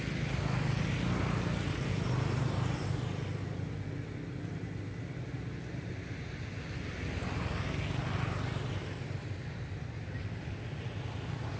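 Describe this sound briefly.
Motor vehicle traffic: a steady low engine drone, with two vehicles passing.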